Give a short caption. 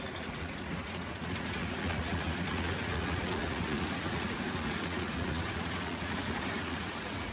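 Lionel 671 model locomotive running on three-rail tinplate track under power, pulling a heavy string of cars on its first run after rewiring: a steady motor hum and wheel rumble.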